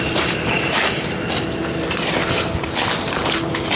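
Footsteps on gravelly ground, a few irregularly spaced steps.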